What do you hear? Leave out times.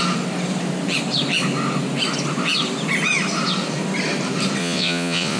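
Grackles calling at a feeding flock: a busy, continuous run of short chips, squeaky notes and brief whistled glides.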